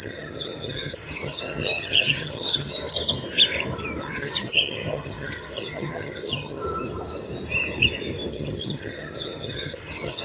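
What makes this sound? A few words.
birds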